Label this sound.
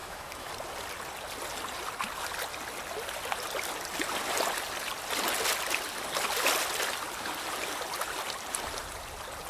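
aquarium water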